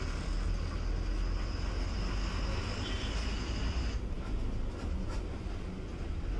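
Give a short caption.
Diesel bus engine and road noise heard from inside the driver's cabin while under way.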